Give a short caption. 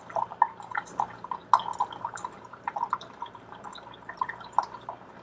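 Keurig single-cup coffee maker running.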